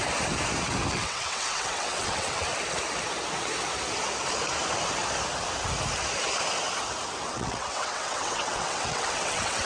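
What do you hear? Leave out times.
Wind rushing over the microphone.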